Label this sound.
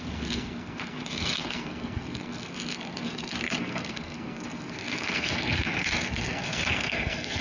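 shrink wrap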